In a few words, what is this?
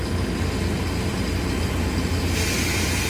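engine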